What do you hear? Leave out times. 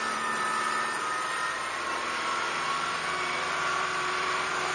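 Kubota M5140 tractor's diesel engine running steadily under load, heard from the operator's seat as it pulls a box blade through dirt, with a higher whine that wavers slightly in pitch.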